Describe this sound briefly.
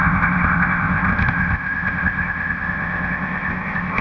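Motorcycle engines running on the move, heard from a riding motorcycle in a group of motorcycles and scooters. The engine pitch rises and falls with changes of throttle.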